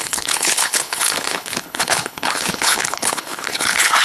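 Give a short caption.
A foil trading-card pack wrapper being torn open and crinkled by hand, a dense, irregular crackling throughout.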